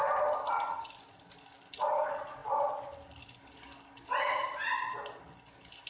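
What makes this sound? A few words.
animal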